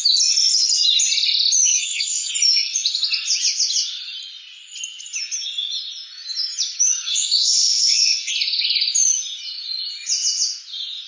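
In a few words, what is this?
birds and frogs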